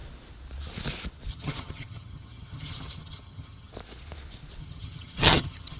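Fabric rustling and handling noises as clothes are pressed down into a cloth drawstring backpack. About five seconds in, a short, louder swish as the bag's drawstring is pulled shut.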